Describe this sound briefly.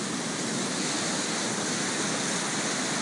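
Ocean surf breaking and washing up the beach.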